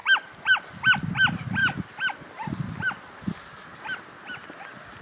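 Hunting hounds yelping in a quick run of short, high calls, about two or three a second, giving tongue as they chase a hare; the calls thin out and grow fainter in the second half.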